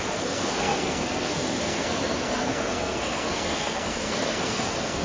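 Steady ambient din of a large dining hall: a dense, even wash of noise with indistinct voices mixed in.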